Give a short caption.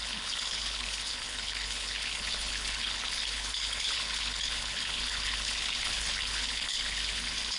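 Chicken pieces frying in hot oil in a stainless steel pan, a steady sizzle, with a few short clinks of metal spoons as spice powders are added.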